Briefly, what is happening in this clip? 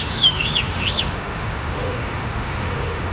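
Birds chirping in repeated bouts of quick, high chirp series over steady background noise.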